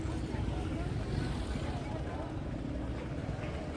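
Street crowd noise: indistinct voices of people walking, over the steady hum of traffic and motor scooters.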